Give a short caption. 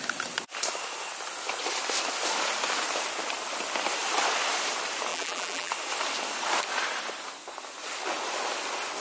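Camouflage fabric ground blind rustling and flapping as it is set up.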